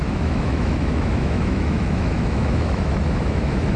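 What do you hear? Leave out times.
Steady rush of airflow over a wing-mounted camera's microphone, with the low drone of the Cessna 172's engine and propeller underneath, unchanging throughout.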